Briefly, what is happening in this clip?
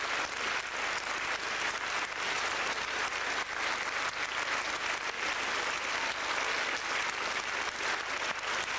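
A large audience applauding: a long, steady round of clapping that breaks out at once.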